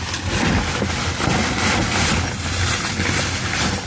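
Light handling sounds: a few soft taps and scrapes as a metal souvenir spoon is lifted out of its cardboard box, the clearest about one and a half seconds in, over a low steady hum.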